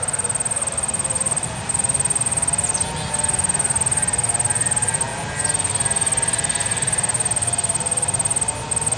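An insect buzzes in a steady, high-pitched drone that breaks off briefly a few times. Faint wavering siren tones sound underneath.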